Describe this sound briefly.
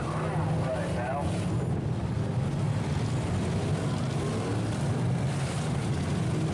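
Demolition derby car engines running steadily together, with voices shouting over them.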